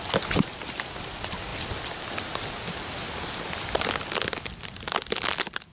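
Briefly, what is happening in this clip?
Plastic bag wrapped over a camcorder crinkling and crackling against the microphone in wind and rain: many sharp, irregular crackles over a steady hiss.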